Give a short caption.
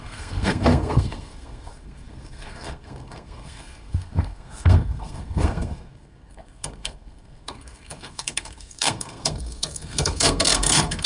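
Ribbed plastic flexible extraction hose being handled, rubbed and scraped as it is worked onto a table saw's dust outlet, with scattered knocks.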